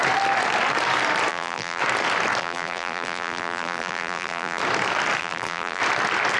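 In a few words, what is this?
applause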